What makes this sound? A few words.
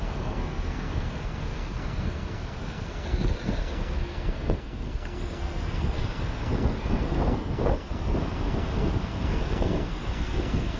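semi truck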